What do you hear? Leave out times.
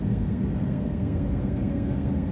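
Diesel engine of a MAN Lion's City G (A23) articulated city bus idling steadily while the bus stands at the stop.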